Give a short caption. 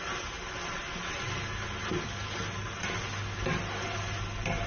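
Diced chicken sizzling in a frying pan as it is stirred with a wooden spatula.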